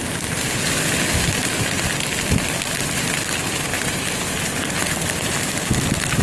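Wildfire burning through brush and pine trees: a steady hiss with many scattered sharp crackles and pops, and a few low thuds.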